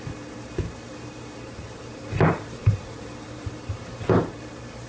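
Two sharp knocks of a metal kitchen utensil against the countertop while hot potatoes are cut, about two seconds apart, over a faint steady hum.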